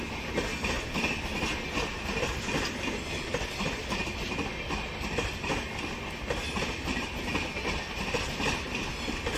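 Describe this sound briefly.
Passenger train coaches rolling slowly past, wheels clicking steadily over rail joints with a continuous rumble.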